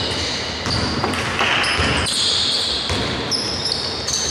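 Indoor basketball game: sneakers squeak in short high-pitched bursts on the court, the ball bounces, and players' voices carry in the hall's echo.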